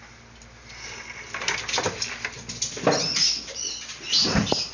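Cornered rat squeaking in distress a couple of times in the second half, among knocks and rustling as objects in the corner are shifted.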